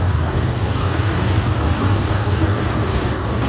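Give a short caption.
Demolition derby cars' engines running and revving in the arena, a loud steady low drone with rising and falling revs.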